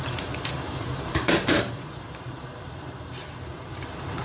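Two or three sharp knocks in quick succession about one and a half seconds in, over a steady low hum.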